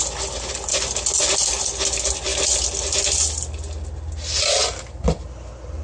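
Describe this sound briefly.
Sodium hydroxide granules poured from a plastic bottle into a glass cup on a scale.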